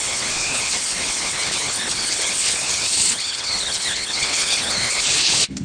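Woodland insects making a steady high hiss, with birds chirping over it; it cuts off suddenly near the end.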